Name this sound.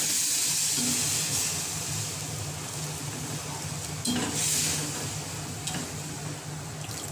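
sizzling pan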